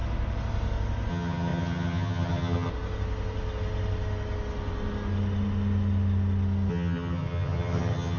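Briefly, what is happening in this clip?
Cat 730 articulated dump truck's diesel engine running, heard from inside the cab as the truck drives slowly, a steady low drone whose pitch drifts gently up and down.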